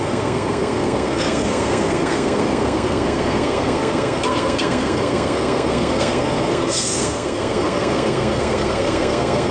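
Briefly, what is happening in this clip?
Shacman X3000 truck's diesel engine running as the truck creeps forward.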